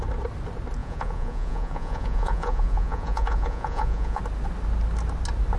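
A screw being undone on a BMW R 1250 RS motorcycle's panel: irregular light clicks and taps of the tool and the part, over a steady low rumble.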